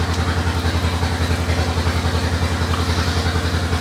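A small engine running steadily at idle: a low hum with a rapid, even pulsing that does not change.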